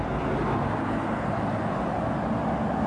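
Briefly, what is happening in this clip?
Steady road traffic noise: cars driving along a street, with no single engine rising above the rest.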